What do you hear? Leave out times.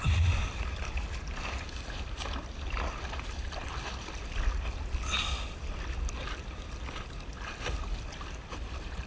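Sea water splashing and lapping against a rescue board as it is paddled by hand.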